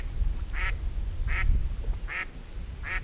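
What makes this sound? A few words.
duck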